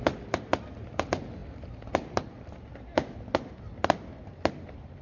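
Fireworks display: a rapid, irregular string of sharp bangs, about two or three a second, over a steady low background rumble.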